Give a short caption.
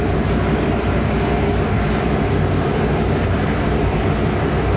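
Roots-supercharged 572 cubic inch big-block Chevy V8 running at a steady speed on the engine dyno, a loud even rumble with no revving.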